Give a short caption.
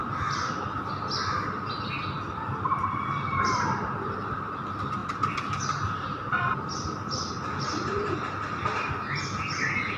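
Several birds chirping and calling.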